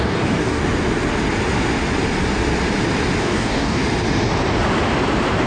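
Fast, muddy river water churning through white-water rapids: a steady, deep rushing noise.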